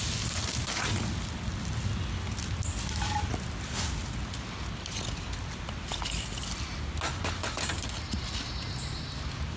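Small wood fire burning in a tin-can hobo stove, with scattered light clicks and knocks from sticks and stove parts being handled, a cluster of them near the end.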